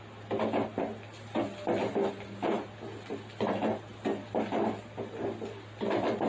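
Wooden spatula stirring and scraping chopped onions around a metal kadai: short, irregular scrapes, two or three a second, over a low steady hum.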